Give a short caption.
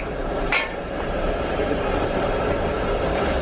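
Metal spatula clanking and scraping against a large wok as noodles are stir-fried.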